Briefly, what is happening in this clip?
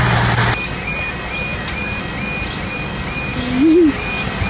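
Level crossing after a train has passed.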